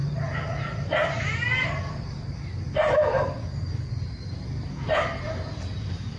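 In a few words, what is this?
dog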